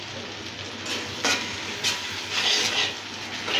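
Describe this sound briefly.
A cooking spoon stirring a thick, frying spice paste in a metal pan.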